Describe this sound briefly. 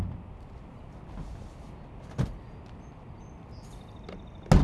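Truck doors shutting.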